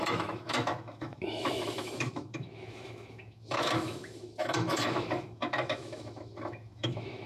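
Flare nut wrench clicking and scraping against a transmission cooler line fitting on the radiator as it is worked loose, in irregular metallic clicks with a louder knock about three and a half seconds in.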